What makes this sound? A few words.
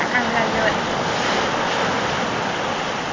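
ocean waves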